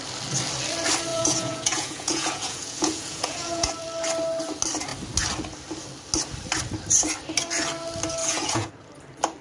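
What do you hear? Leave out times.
Mutton fry sizzling in a steel kadai while a steel spoon stirs it, clinking and scraping against the pan, with a few short squeaks.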